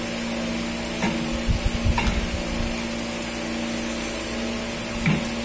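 Steady background hiss with a faint hum, broken by a few light clicks and low knocks of a spoon against a plastic bowl during a meal; the sharpest click comes past four and a half seconds in.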